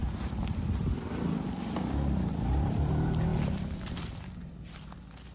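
Lexus RX300's 3.0-litre V6 pulling away, getting louder toward the middle and then fading as the SUV drives off. A few light crackles are heard over the engine.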